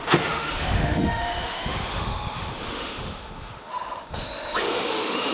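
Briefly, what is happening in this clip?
Brushless electric motor of an Arrma Mojave 4S RC truck whining as the throttle is worked, its pitch gliding up and down, with tyre and ground noise.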